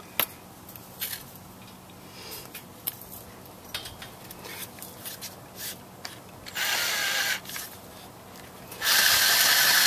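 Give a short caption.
Cordless drill driving a self-tapping screw into the steel tubing of a compost tumbler stand.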